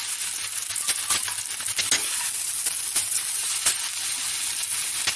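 Potatoes and onions sizzling in a stainless steel kadhai while a metal spoon stirs them, clinking and scraping against the pan about eight times at an uneven pace.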